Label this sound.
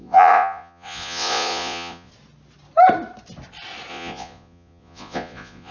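dog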